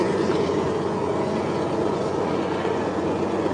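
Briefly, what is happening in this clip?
Heavy flatcars of a freight train, loaded with oversize refinery vessels, rolling past: a steady rumble of wheels on rail, swelling and easing a little.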